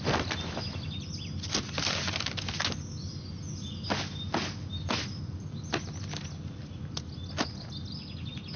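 Light knocks and taps of things being picked up and set down as a room is tidied, about a dozen scattered through, with a brief rustle of cloth about one and a half seconds in; otherwise near silence.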